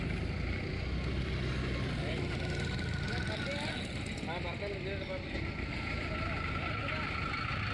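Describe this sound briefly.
A motorcycle engine idles among people's voices.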